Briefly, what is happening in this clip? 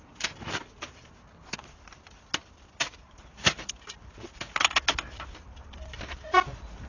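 Spanner and loose metal parts clinking and tapping against the cylinder and fittings of a Chaika ML-20B outboard motor during its dismantling, an irregular scatter of sharp clicks and knocks.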